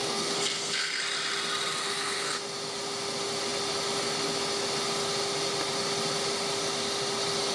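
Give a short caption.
Delta wood lathe running steadily with a constant motor hum.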